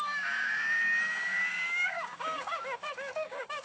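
Plush toy monkey's small speaker playing a recorded monkey screech, held for about two seconds and rising slightly, then a quick run of short hooting chatter calls. It is the toy's cranky reaction to having its banana taken away.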